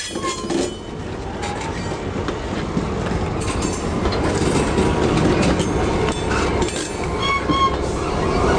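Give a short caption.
British Rail Class 03 diesel shunter D2112, with its Gardner engine, running as it hauls a rake of empty wagons.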